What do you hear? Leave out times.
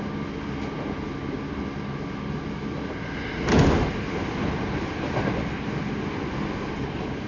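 Onboard running sound of a Hankyu 8200 series electric train at speed, with a steady rumble of the wheels on the rails.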